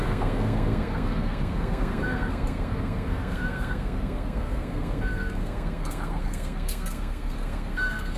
Away from the main road into the MRT station
Da’an District, Taipei City, Taiwan, 18 June 2015